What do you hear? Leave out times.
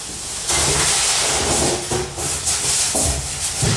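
Cardboard packaging rustling and scraping as pieces are handled and lifted out of a barbecue's shipping box.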